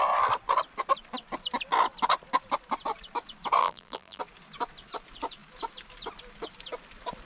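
Chicken clucking: one loud call just before half a second in, then a quick run of short clucks that grows softer in the second half.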